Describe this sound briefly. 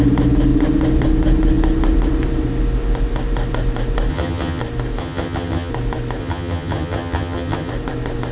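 Derwent Drawing colored pencil scratching on paper in quick, short back-and-forth strokes, shading an area darker, over a steady low hum.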